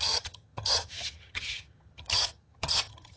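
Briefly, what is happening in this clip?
Double-sided tape runner drawn in short strokes along cardstock flaps, with a rasping, ratcheting sound on each stroke, about eight strokes in all.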